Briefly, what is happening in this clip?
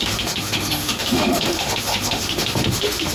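A machine's motor running steadily, with a fast, even ticking over a low hum and a couple of sharp clicks.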